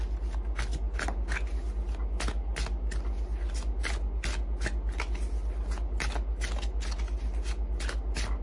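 A tarot deck being shuffled by hand, the cards snapping against each other in quick, uneven strokes, a few a second. A steady low hum runs underneath.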